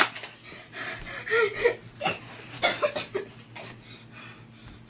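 A single sharp pop just after the start, then a child's gasps and breathy laughter that trail off.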